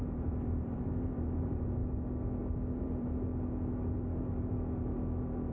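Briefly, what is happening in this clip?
A quad bike engine running steadily while riding.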